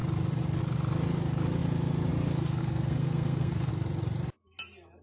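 Small motorcycle engine running steadily as the bike is walked up a dirt trail. It cuts off abruptly near the end, followed by a single sharp metallic clink.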